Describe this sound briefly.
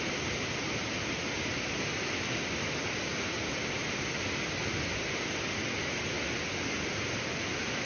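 Wachirathan Waterfall's heavy cascade pouring into a rocky pool.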